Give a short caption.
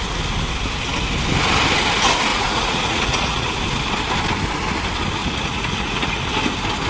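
Eicher 380 tractor's diesel engine running steadily.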